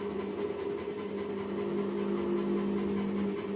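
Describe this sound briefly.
Samsung front-loading washing machine on its spin cycle.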